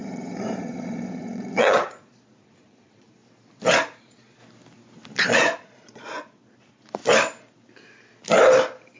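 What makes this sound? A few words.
dog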